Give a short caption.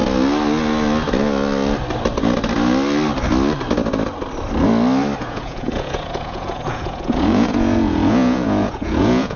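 KTM enduro dirt bike engine revving up and down over and over as the bike is ridden along rough single track, with frequent short knocks and clatter from the bike over the ground.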